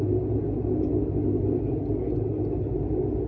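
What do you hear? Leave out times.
De Havilland Canada Dash 8-100's twin turboprop engines and propellers droning steadily, heard from inside the cabin.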